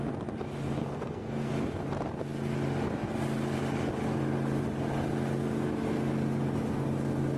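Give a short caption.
Big-block Ford 460 V8 of a Raider 26 powerboat running at a steady high speed.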